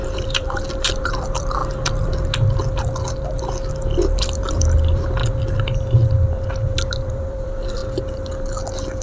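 A person chewing a mouthful of fried mujair fish with sambal close to the microphone, with scattered small mouth clicks and soft smacks.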